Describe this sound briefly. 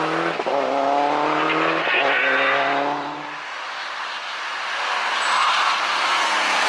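Rally cars at full throttle, one after another, with engines revving hard, rising in pitch through each gear and dropping on the lift or shift, and tyres squealing and skidding.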